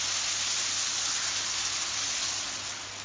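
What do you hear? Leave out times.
Water spray from an oscillating garden sprinkler hissing and pattering down on leaves and grass like rain. It swells louder and softer in long, slow waves.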